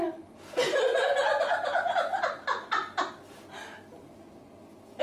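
Women laughing: a long, high laugh that starts about a second in and breaks into quick pulses, then short breathy gasps and a brief lull before another burst of laughter near the end.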